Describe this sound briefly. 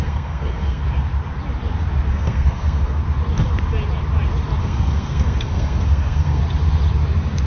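Wind buffeting the microphone outdoors, a low, uneven rumble that rises and falls, with a few faint ticks over it.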